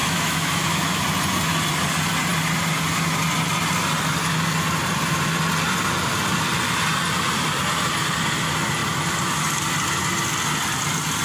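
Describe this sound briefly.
Maxxi Bimo Evo Xtreme rice combine harvester running steadily as it cuts and threshes rice: a continuous engine drone with machinery noise over it.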